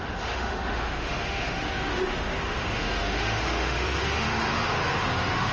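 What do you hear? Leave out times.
Lorry driving, heard from a camera mounted under its chassis.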